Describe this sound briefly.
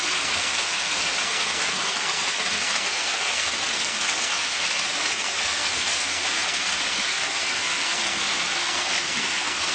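Several Lionel toy trains running around a three-rail tinplate layout: a steady rushing whir of electric motors and wheels on metal track.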